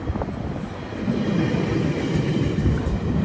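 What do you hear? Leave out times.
GO Transit bilevel passenger coaches rolling past close by.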